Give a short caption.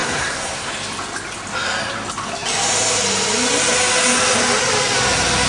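Toilet flushing.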